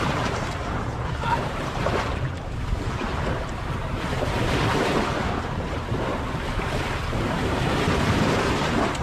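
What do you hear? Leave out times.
Surf washing onto a beach, with wind blowing across the microphone.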